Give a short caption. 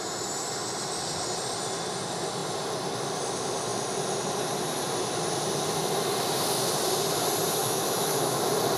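Pilatus PC-12's single Pratt & Whitney PT6A turboprop running as the aircraft taxis.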